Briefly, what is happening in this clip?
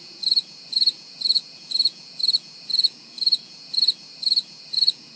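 An insect chirping steadily in a regular rhythm.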